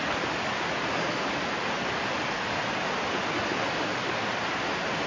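A steady, even hiss with nothing else standing out.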